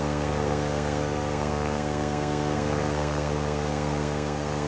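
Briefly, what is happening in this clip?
Paramotor engine and propeller running at a steady, unchanging throttle in flight, a constant loud drone with a high noise of air over it.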